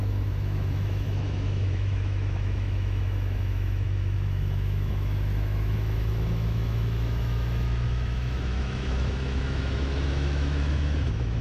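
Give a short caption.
BMW RT touring motorcycle's boxer-twin engine running steadily while riding, with wind rushing over the bike.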